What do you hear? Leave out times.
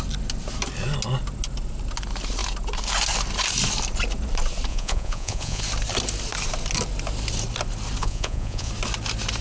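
Car engine and tyre rumble heard inside the cabin while driving slowly through fresh snow.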